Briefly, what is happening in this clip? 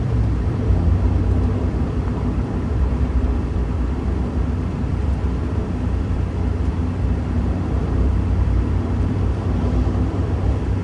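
Inside a Mazda Miata driving with the top down: a steady low rumble of wind buffeting the microphone and road noise, with the car's four-cylinder engine running underneath.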